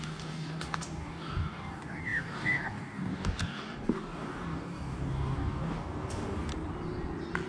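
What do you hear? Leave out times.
Footsteps crunching over rubble and debris.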